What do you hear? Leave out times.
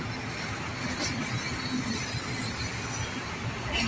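Autorack freight cars rolling past on the rails, a steady rumble of steel wheels on track.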